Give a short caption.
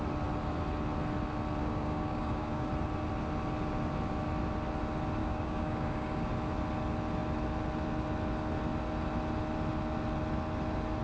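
2024 Bajaj Pulsar NS125's single-cylinder engine held flat out near top speed, a steady, unchanging engine note with wind rush.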